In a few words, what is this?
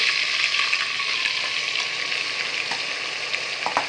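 frying food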